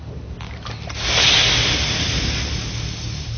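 Fabric rustling as it is folded into creases: one swishing rustle that starts about half a second in and fades over the next two seconds, over a low steady hum.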